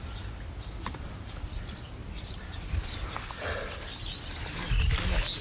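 Rustling and crackling of cucumber vines and leaves as cucumbers are picked by hand. About five seconds in there is a louder low rumbling thump as the microphone brushes into the foliage.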